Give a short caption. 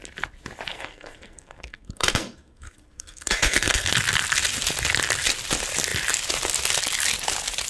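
Dry soap with starch crunching and crackling in a dense run of fine crackles.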